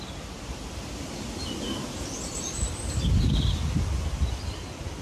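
Outdoor ambience under trees: a few faint bird chirps over a steady background hiss, with a brief low rumble of wind on the microphone a little past the middle.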